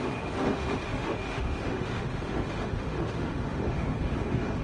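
Car-wash water spraying and pounding over the car, heard from inside the cabin. Over it the Lexus Park Assist parking-sensor chime sounds, a steady tone for about the first two seconds, then quick repeated beeps from about three and a half seconds in. The sensors are being set off by the car-wash spray and equipment.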